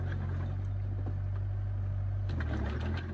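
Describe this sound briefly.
Heavy diesel machinery working.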